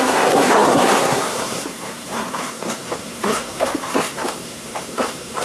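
Wind rushing over the microphone dies away about one and a half seconds in, leaving faint scattered rustles and soft knocks.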